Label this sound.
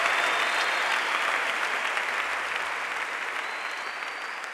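crowd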